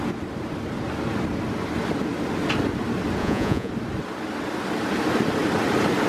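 AGE-30 diesel locomotive running at speed, heard from inside the cab: steady engine and wheel-on-rail rumble with wind rushing past the cab window. A brief high squeal about two and a half seconds in.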